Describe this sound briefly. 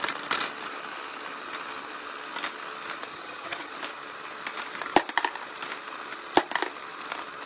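Lego conveyor belt running with a steady motor whir.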